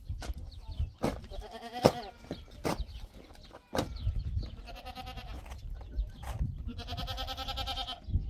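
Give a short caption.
Goats bleating, about ten separate calls spread through the stretch, with scattered sharp knocks.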